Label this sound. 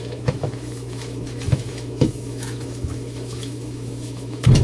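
stick blender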